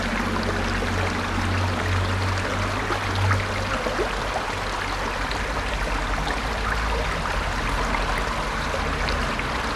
Kupiškis, Lithuania, at the river
Just standing at the river